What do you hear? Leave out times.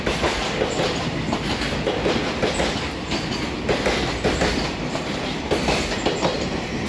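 Koki container flatcars of a freight train passing at speed, their wheels clacking over the rail joints in a repeating clickety-clack over a steady rolling rumble.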